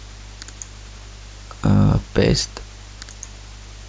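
A few soft computer mouse clicks over a steady low electrical hum, with a short spoken word or two about two seconds in.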